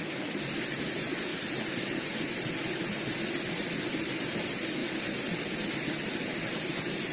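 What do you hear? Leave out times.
Shallow stream flowing over pebbles and stones: a steady, even rush of running water.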